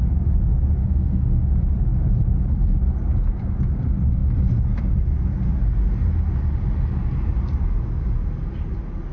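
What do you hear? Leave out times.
Car driving slowly over a rough street: a steady, loud low rumble of road and engine noise.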